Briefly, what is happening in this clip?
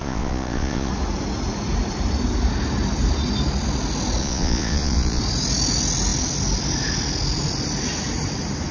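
Steady outdoor rumble, heaviest in the low end.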